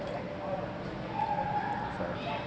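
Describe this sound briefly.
Indistinct voices of several people talking and calling out in a large indoor sports arena.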